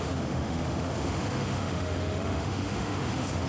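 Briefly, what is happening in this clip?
Brush cutter engine running at high revs while cutting grass.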